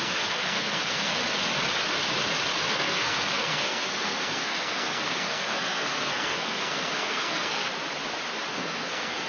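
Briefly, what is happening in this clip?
Small waterfall pouring down a rock face into a rocky pool.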